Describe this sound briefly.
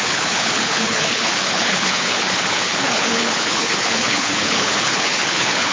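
Steady, even rushing noise that holds without a break, with faint voices in the background early on.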